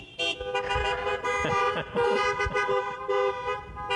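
Several car horns honking at once as a greeting: a few short toots, then long overlapping held blasts at different pitches.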